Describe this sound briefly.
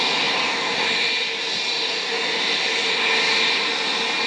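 Airbus A320-family airliner's turbofan engines running at ground idle: a loud, steady rush with a steady high whine over it.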